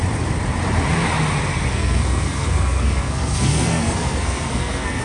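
Road traffic passing close by: cars driving along a city street with a steady low rumble and tyre noise. A brief hiss sounds about three seconds in.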